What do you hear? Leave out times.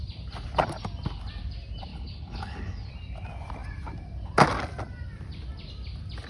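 Plastic toy vehicles being handled and set into a cardboard box: light clicks and knocks.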